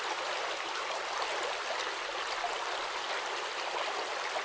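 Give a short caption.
Shallow forest stream flowing over stones, a steady hiss and splash of water with no low rumble.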